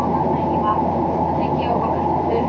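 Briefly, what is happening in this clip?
Steady jet airliner cabin noise, a constant low rush from the engines and airflow.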